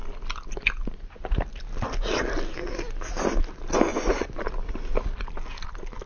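Close-miked chewing and biting of braised meat, with many small irregular mouth clicks and bites and the sound of gloved hands tearing the pieces apart.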